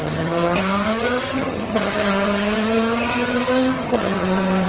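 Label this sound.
car engine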